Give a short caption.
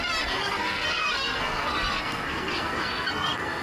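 Seabird colony: many birds calling over one another without a pause, a dense mix of short, rising and falling cries.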